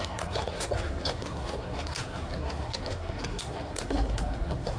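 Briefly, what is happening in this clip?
Close-miked mukbang eating sounds: a person biting and chewing a fried samosa dipped in sauce, with steady wet mouth clicks and crunching and a few louder bites.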